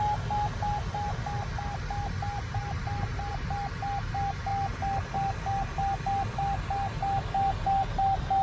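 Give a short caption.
Glider variometer giving its climb tone.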